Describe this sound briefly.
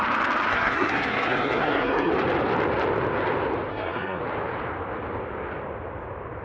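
Jet noise from a formation of Northrop F-5E Tiger II fighters flying past.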